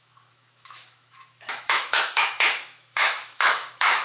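A run of sharp, loud knocks on a jar of coconut oil, four quick ones and then three slower ones, after a couple of faint taps: the jar is being knocked to loosen a lid that won't come open.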